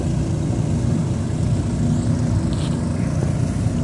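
Steady low rumble of boat engines idling on the water.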